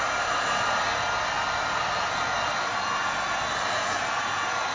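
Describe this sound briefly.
Electric hot air gun on its low setting, blowing steadily: an even rush of air with a faint steady whine.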